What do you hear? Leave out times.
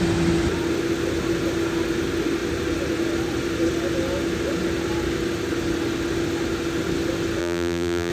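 Level crossing audible warning alarm sounding steadily as its lights flash.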